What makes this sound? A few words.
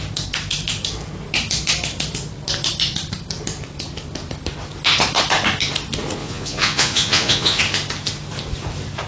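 face massage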